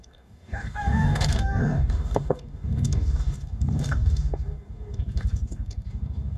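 A rooster crows once, a held call about a second in, over a low rumbling noise. There are light wet clicks and drips from fish pieces being rubbed and rinsed in a plate of water.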